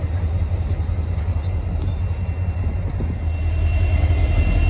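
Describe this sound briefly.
Norfolk Southern diesel freight locomotives running past at low speed: a steady engine rumble with a thin high whine.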